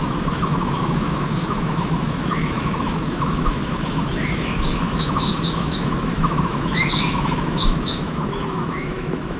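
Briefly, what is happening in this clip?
Forest insects chirring in a steady, high, even drone.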